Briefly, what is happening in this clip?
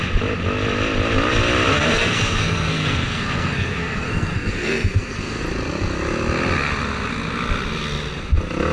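Motocross bike engine at race pace, its revs rising and falling again and again as the rider works through the track, with low thumps and rumble underneath.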